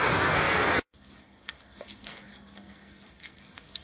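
Ocean surf breaking on rocks, with wind buffeting the microphone, cuts off suddenly about a second in. After it there is only faint background with a few small clicks and a low steady hum.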